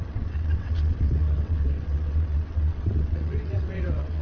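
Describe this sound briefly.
A steady low rumble, with faint voices talking now and then.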